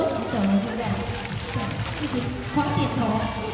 Cianjhen, Kaohsiung - Outside the shopping plaza